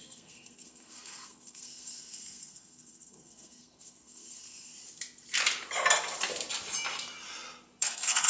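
Metal spatula scraping and knocking against an aluminium baklava tray, a short clattery run starting a little past halfway and more again near the end, with only faint hiss before it.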